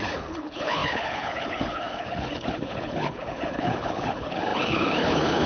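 Electric RC rock crawler climbing over a boulder: its motor and gearbox whine, rising and falling in pitch with the throttle, over a steady rush of noise.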